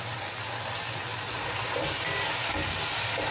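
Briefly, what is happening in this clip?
Diced beetroot and carrot with tomato paste sizzling steadily as they fry in an enamel pot.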